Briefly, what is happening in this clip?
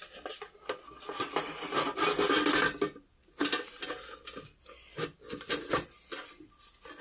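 Metal parts of an old slide projector's lamp housing being handled and fitted together by hand.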